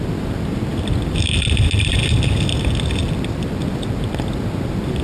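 Underwater clicking and rattling: a quick burst of many small clicks about one and a half seconds in, lasting around a second and a half, over a faint steady hiss of the current heard through the camera's housing.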